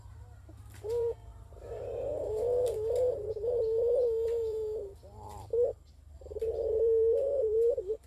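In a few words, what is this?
dove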